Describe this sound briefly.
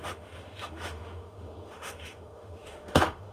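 Kitchen knife cutting through watermelon on a plate.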